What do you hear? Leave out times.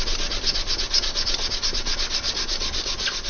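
Sandpaper rubbed by hand back and forth over a steel pocket-knife blade, quick scratchy strokes. After a short break a drill press starts up with a brief rising whine and runs steadily, spinning an abrasive disc.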